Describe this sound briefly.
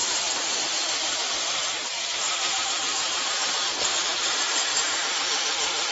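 Bosch jigsaw with a metal-cutting blade running and cutting through a painted sheet-steel shelf.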